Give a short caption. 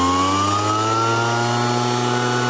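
Small two-stroke engine of a backpack blower-spreader being pull-started.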